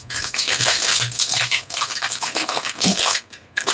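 Clear plastic wrapper on a pack of trading cards crinkling and tearing as it is peeled open by hand: a rapid, uneven run of sharp crackles with a brief pause near the end.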